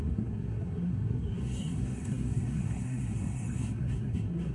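Douglas DC-3's radial piston engines running steadily, heard from inside the cabin as a deep, even drone while the aircraft rolls along the runway. A high hiss rises over the drone for about two seconds midway.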